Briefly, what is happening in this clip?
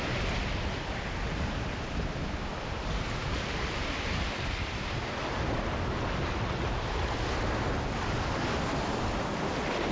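Sea waves washing and surging against rocks.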